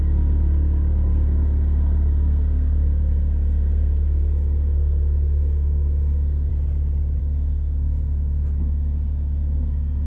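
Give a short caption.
Mini excavator's diesel engine running steadily.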